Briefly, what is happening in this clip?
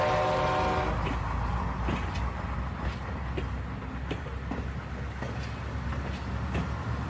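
Train horn sounding three blasts.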